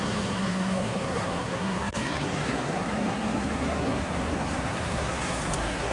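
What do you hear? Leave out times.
Heavy diesel trucks driving past one after another in road traffic, their engines rising and falling in pitch as they pull through.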